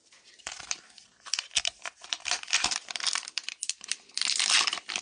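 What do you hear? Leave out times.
Foil wrapper of an Upper Deck hockey card pack crinkling in the fingers.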